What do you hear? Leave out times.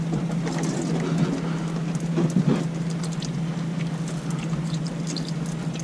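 A stream of water spattering onto a car engine's belt pulleys and hoses, with scattered drips and splashes, rinsing dish-detergent foam off oily engine parts. A steady low hum runs underneath.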